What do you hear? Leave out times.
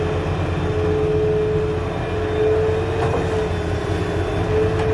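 Doosan wheeled excavator's diesel engine and hydraulics running steadily with a constant whine over a low rumble while it digs earth and loads a dump truck, with a few sharp knocks.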